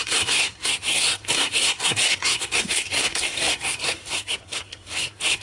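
Folding bow saw cutting through a log, worked back and forth by two people in quick, even rasping strokes, several a second.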